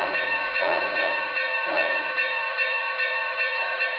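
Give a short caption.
Sound decoder of an HO-scale Norfolk & Western Y6b 2-8-8-2 model steam locomotive, played through its onboard speaker.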